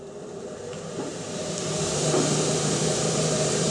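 Bench grinder running as a piece of metal is cleaned up on it: a steady motor hum with a hiss of grinding on top. It grows louder over the first two seconds, then holds steady.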